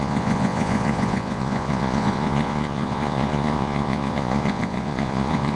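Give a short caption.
Riding lawn mower engines idling steadily with short straight exhaust stacks, a loud, even running sound.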